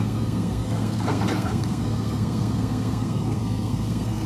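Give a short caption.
Hitachi hydraulic excavator's diesel engine running steadily while the machine digs, heard close up from on the machine.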